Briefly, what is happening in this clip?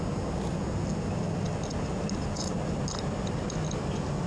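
Cat eating dry kibble from a ceramic bowl: small irregular clicks and crunches of chewing, coming in little clusters.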